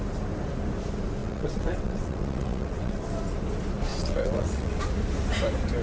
on a train from bratislava to stadlau